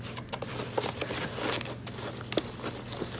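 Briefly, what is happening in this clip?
Paper shred and cardstock rustling and crinkling, with scattered light taps and scrapes, as hands work a filled cardstock box into a paper vending machine.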